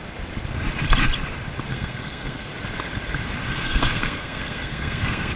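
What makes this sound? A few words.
waves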